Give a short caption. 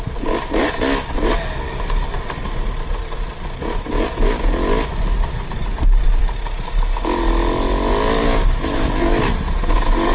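KTM XC-W 300 two-stroke single-cylinder dirt bike engine revving up and down under way, the pitch climbing and falling several times as the throttle is worked. Knocks and clatter from the bike over rough trail ground.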